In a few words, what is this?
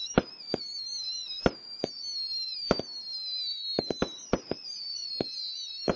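fireworks cake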